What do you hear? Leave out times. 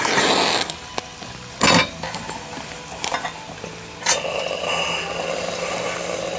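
Metal clinking, tapping and rattling as a camp lantern's metal parts are handled and fitted together, in a busy run of sharp clicks.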